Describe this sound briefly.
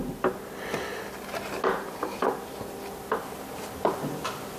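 Valve cover of a 7.3 Powerstroke diesel being worked loose and lifted out of its seat on the cylinder head.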